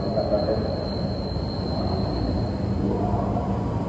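An E653 series electric express train running slowly into the platform, with a high, thin, steady squeal from its wheels and brakes as it slows. The squeal stops about three seconds in, leaving the train's rumble.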